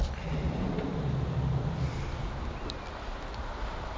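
Sliding side door of a Volkswagen T6 camper van being opened: the latch clicks open just after the start, then a low rumble follows as the door runs back, with wind rumbling on the microphone.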